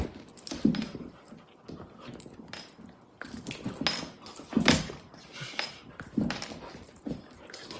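Two dogs play-fighting: short, irregular dog noises come in spurts among scuffling and clicks.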